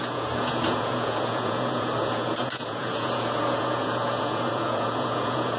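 Steady hum of a fan running in a small room, with a few brief clicks of things being handled just after the start and again about two and a half seconds in.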